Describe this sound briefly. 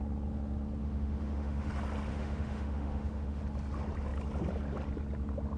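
Motorboat engine running steadily at low speed, a constant low hum.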